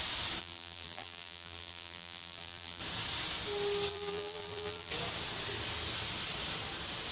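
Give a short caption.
Rice-flour and egg batter sizzling with a steady hiss as it is drizzled in thin lines onto a hot, oiled tawa.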